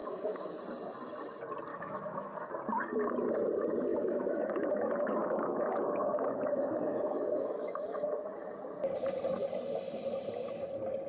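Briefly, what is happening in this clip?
Scuba divers' exhaled bubbles from their regulators, heard underwater through a camera housing: steady bubbling and gurgling.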